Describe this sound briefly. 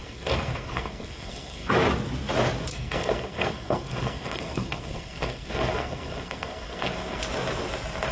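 Wood fire on forge coals crackling, while a metal rod pokes and stirs the burning logs and coals, with scattered clicks and two louder knocks.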